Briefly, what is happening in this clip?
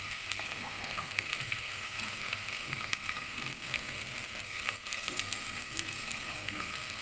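Sliced onion and garlic sizzling in hot oil in a stainless steel pot, a steady hiss as the aromatics are sautéed (gisa) for a soup base.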